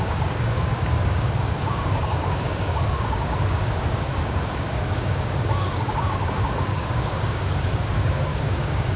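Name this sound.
bird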